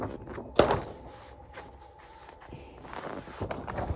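A large paper poster being handled and refolded, rustling, with one sharp crackle of paper about a second in and a softer rustle near the end.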